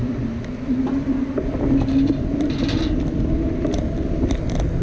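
Wind rumbling on the microphone while riding a bicycle, mixed with road noise and a steady low hum that rises slightly in pitch about a second in.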